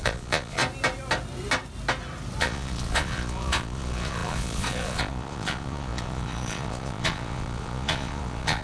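Steel katakat spatulas clanging against a large iron griddle as fried fish is chopped and tossed, over the sizzle of the hot pan. The strikes come fast and even, about four a second, for the first two seconds, then thin out to scattered strikes.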